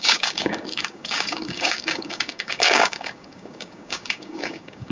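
Foil wrapper of a baseball card pack being torn open and crinkled, in irregular faint crackles with the loudest burst about three seconds in.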